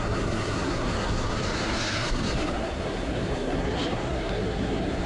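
Shallow creek water running over stones, with wind rumbling on the microphone. A short louder swish of water comes about two seconds in.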